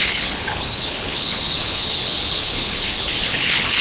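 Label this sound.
cicada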